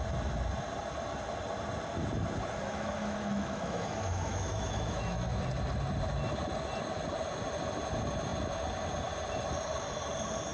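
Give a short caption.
Steady mechanical hum of a hydrogen fuelling dispenser during a fill, with a thin constant high whine over it.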